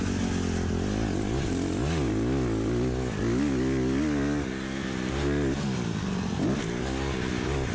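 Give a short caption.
Dirt bike engine being ridden hard, its pitch climbing and falling again and again as the throttle is opened and chopped.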